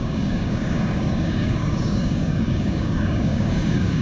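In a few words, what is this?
jet engine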